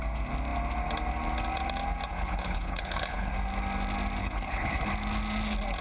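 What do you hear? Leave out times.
Caterham 7 race car's engine heard from onboard at racing speed, its pitch climbing steadily as it pulls.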